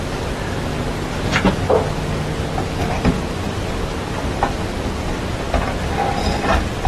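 A few scattered light clicks and knocks as the parts of an outboard motor's steering bracket are handled and fitted back together during reassembly.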